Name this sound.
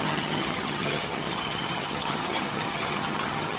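car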